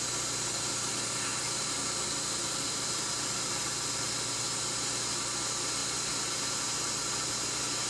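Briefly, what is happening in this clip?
Dental treatment equipment running without pause through a laser root canal: a loud, even hiss strongest in the high range, with several faint steady whining tones under it.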